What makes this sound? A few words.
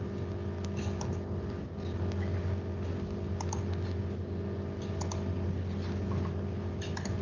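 computer mouse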